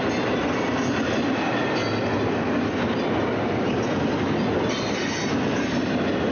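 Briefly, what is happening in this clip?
Double-stack intermodal well cars of a freight train rolling past: a loud, steady rumble of steel wheels on rail, with sharp clicks now and then and faint high wheel squeal.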